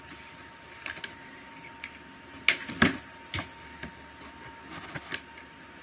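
Scattered knocks and taps from handling drawing things on a clipboard: a marker is put down and hands move off the paper. The loudest knock comes about three seconds in, with lighter taps before and after.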